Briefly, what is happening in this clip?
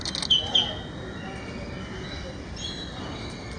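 Birds chirping and calling in the background, scattered short high chirps over a faint steady hiss.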